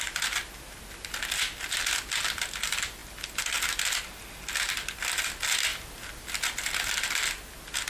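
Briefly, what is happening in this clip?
GAN 356 X magnetic speedcube turned fast through a solve.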